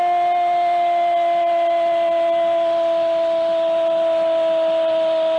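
A football commentator's long drawn-out goal cry, one unbroken held note that sinks slightly in pitch, over crowd noise.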